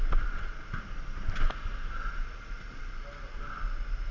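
Low rumble of handling noise on a head-mounted action camera's microphone, with two light clicks, one just after the start and one about one and a half seconds in, as the model plane is lifted from its stand.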